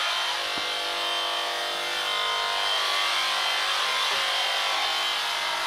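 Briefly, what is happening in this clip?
Electric sheep shears running steadily, the handpiece cutting through a sheep's thick fleece.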